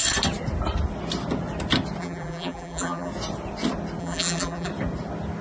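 Light metal clicks and clinks as brake parts are handled and fitted at a car's wheel hub during a brake pad change: a short clatter just after the start, then a few separate clicks.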